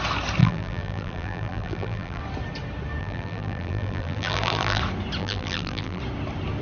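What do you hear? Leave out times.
Water splashing and sloshing as a whole plucked chicken is washed by hand in a metal basin.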